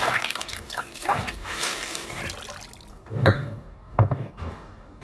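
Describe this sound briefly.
Liquid clay slip pouring and dripping out of an upturned plaster mould into a plastic jug, draining off the excess slip so that only the cast wall is left in the mould. Scattered knocks and clinks around it.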